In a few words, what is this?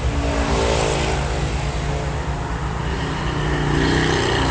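vehicle engine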